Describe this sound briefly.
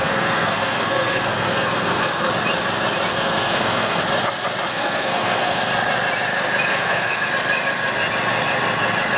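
Lawn mower engines running steadily.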